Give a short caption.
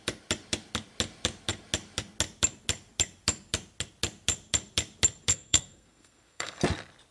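A small hammer tapping a pin punch to drive out a clinched rivet from an old Philco radio power switch clamped in a bench vise.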